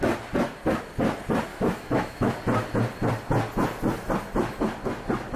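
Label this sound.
steam locomotive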